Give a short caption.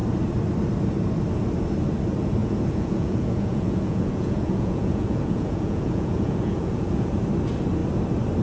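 Steady airliner cabin rumble inside an Airbus A350, the low drone of engines and airflow heard from the seat, on approach to landing.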